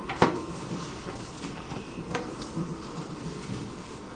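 Silicone cover being pressed by hand into the plate of a 3D sublimation heat press: two sharp knocks in the first half second, then light scattered taps and rubbing over a steady low background noise.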